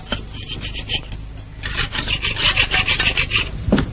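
Hand tool rasping on wood in quick back-and-forth strokes, about seven a second, with a few scattered strokes before the steady run starts about halfway through.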